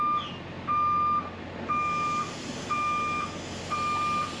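Vehicle backup alarm beeping about once a second, each beep about half a second long, a sign that the vehicle is reversing. A steady hiss comes in beneath it about two seconds in.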